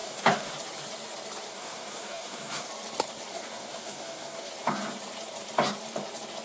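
Chopped shaggy ink cap mushrooms cooking in butter and their own juices in a frying pan: a steady low bubbling with a few sharp pops. The high water content makes the pan more of a simmer than a fry.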